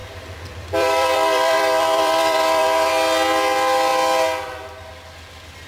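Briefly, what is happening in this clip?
Air horn of a CSX diesel freight locomotive sounding several notes at once.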